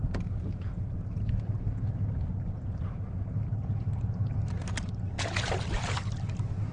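A small tripletail released over the side of a boat splashes into the water about five and a half seconds in, over a steady low rumble.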